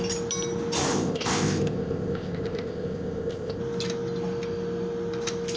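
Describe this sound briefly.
Metal clinks and scraping as a steel pipe wrench is fitted onto and grips a nut on a drill press head.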